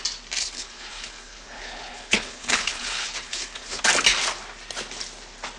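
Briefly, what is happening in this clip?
Glass and metal clinking, clattering and rattling in irregular bursts, as of objects being handled and taken apart.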